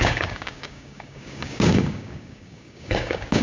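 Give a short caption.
Aerial fireworks shells going up with a hiss and bursting with sharp bangs, about ten in all, some in quick pairs.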